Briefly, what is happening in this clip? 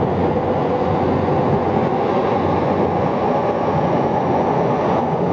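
Electric commuter train moving along the track of a station platform: a steady running rumble with a faint whine.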